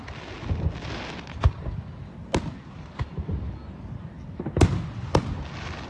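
Aerial fireworks shells bursting in a display: several sharp bangs at irregular spacing, the loudest about five seconds in. Between the bangs runs a hissing crackle.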